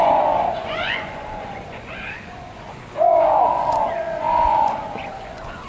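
A series of four short moaning animal calls, each under a second long: one near the start, one about three seconds in, one about a second later, and one near the end.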